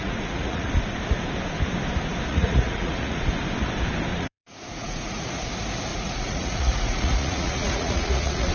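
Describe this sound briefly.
Waterfall and cascading mountain stream rushing in a steady, even roar, with wind buffeting the microphone in low gusts.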